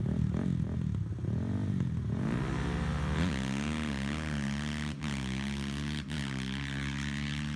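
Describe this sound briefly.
A side-by-side UTV and a sport quad ATV idling and blipping their engines at the starting line.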